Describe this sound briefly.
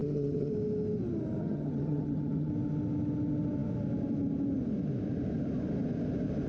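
Twin electric ducted fans of a Freewing A-10 Thunderbolt II RC jet in flight, heard from on board as a whine over heavy air rush.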